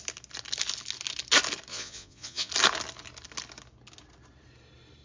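Foil wrapper of a Topps Chrome trading-card pack being torn open and crinkled, with crackling bursts over the first four seconds, the loudest about one and a half and three seconds in, then it goes quiet.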